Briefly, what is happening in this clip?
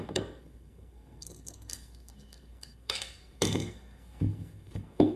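Handling noises as a metal L-bracket and 3D-printed plastic parts are fitted together and set down on a desk.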